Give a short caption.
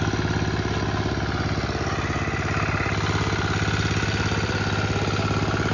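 Small single-cylinder engine of a freshly repaired mini tiller running steadily at idle. It is being run hot to burn off the smoke it puts out after the repair.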